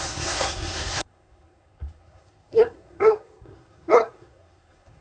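Golden retriever barking three times: short single barks, the first two close together and the third a second later.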